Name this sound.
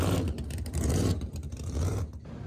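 truck engine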